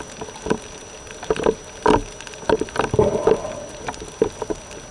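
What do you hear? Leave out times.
Underwater sound picked up by a waterproof camera during a snorkel dive.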